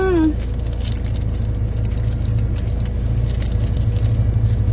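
Low steady rumble of a Toyota HiAce van's engine idling, heard from inside the cabin. It grows a little louder and more pulsing from about four seconds in. Near the start, a person gives a short rising-and-falling 'mmm' of enjoyment while chewing.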